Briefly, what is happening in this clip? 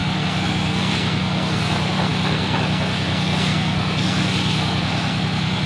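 Steady motor-like drone with a strong low hum and fast, even pulsing, unchanging in level.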